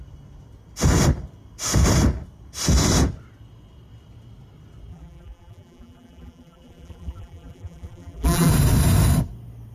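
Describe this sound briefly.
Hot air balloon's propane burner firing.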